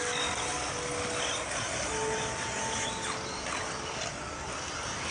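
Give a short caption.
Radio-controlled buggies running on a dirt track, their motors whining in short held notes that come and go as they accelerate, with a few sharp knocks.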